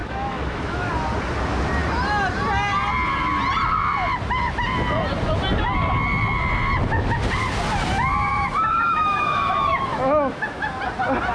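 Rushing whitewater and heavy spray dousing an open river-rapids raft, with riders letting out several long, held screams. A sharp burst of spray hits about seven and a half seconds in.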